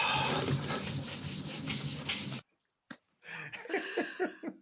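Dry-erase marker rasping across a whiteboard in quick, closely spaced writing strokes, cutting off abruptly a little over halfway through. Short voice sounds follow near the end.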